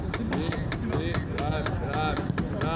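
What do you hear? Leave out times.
Footballs struck in a quick passing drill.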